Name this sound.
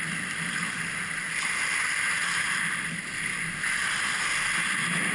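waves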